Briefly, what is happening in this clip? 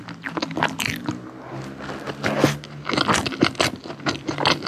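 Close-miked chewing of a chocolate-coated éclair filled with vanilla cream: many quick, crisp crunches as it is bitten and chewed.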